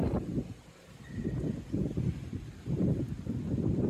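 Wind buffeting the microphone: a low, gusty rumble that swells and dips several times.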